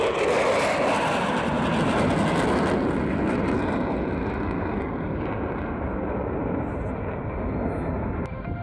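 A pair of Dassault Mirage 2000N jets passing in close formation, their SNECMA M53 turbofan engines giving a loud jet roar. The roar is loudest and hissiest about half a second in, then turns duller and slowly fades as they go by.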